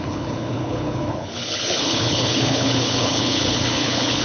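Steady machine hum with a low tone. About one and a half seconds in it switches suddenly to a louder, even hiss, with the hum still faint beneath.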